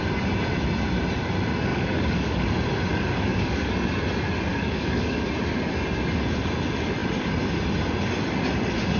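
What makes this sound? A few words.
freight train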